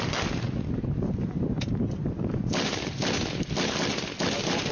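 Gunfire in a firefight: a few scattered shots, then a dense run of rapid shots from about two and a half seconds in, over a steady low rumble.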